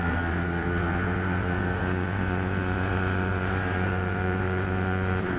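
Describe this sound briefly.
Yamaha R15 V3's single-cylinder engine running loud through an aftermarket Akrapovic exhaust under hard acceleration. Its pitch climbs slowly.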